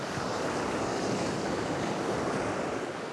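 Ocean surf breaking and washing up the beach, a steady rush that eases off near the end.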